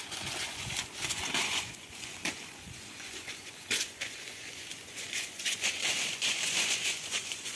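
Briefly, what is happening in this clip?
Dry leaves and plant stalks rustling and crackling as people push and step through undergrowth, with irregular sharp snaps.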